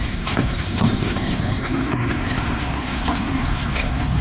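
A basketball bouncing on an outdoor concrete court: two sharp bounces about a second in, with the light patter of players' footsteps on the concrete.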